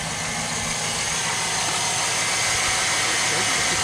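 Vehicle engine running steadily, with the alternator and belt drive turning, heard close up under the open hood.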